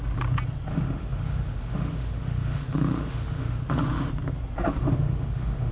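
Cat purring close to the microphone in a steady low rumble, with a few brief soft scuffs of movement.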